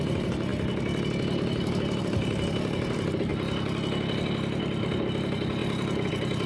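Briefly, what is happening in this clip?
Jawa moped's small two-stroke engine running under way, with its exhaust dented.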